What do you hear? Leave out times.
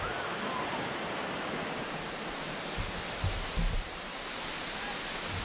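Waterfall pouring over rock ledges: a steady rush of water.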